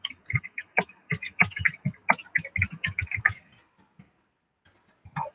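A quick run of light tapping clicks, several a second, that stops about three seconds in, followed by a few scattered taps near the end.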